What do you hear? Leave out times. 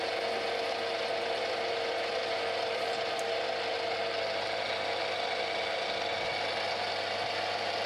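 Bernardo P 600 G lathe running under load while a parting-off blade in a rear toolpost cuts steadily through a spinning steel bar, with no squeal, chatter or rattle: a clean, stable parting cut.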